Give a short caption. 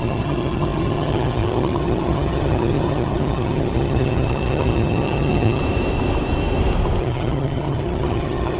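Dualtron Spider electric scooter's motor whining as it speeds up.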